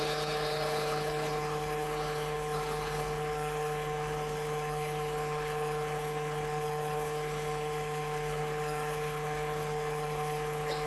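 A steady hum made of several held tones that does not change in pitch or level.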